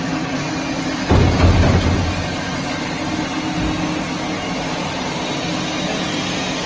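A steady machine drone runs throughout. About a second in, a single heavy knock rings out and dies away, as the hanging marble slab bumps against the truck's loading bed.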